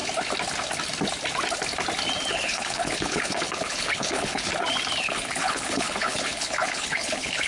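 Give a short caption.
Muscovy ducks pecking and dabbling at grain feed in a wooden trough: a busy, wet-sounding clicking.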